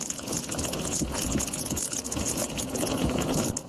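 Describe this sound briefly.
Torrential thunderstorm rain pelting the river surface and the kayak, a dense steady hiss packed with sharp drop hits.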